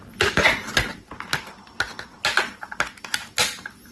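Scissors snipping an action figure free from its cardboard box insert: a string of short, sharp clicks at an uneven pace, with a duller thump near the end.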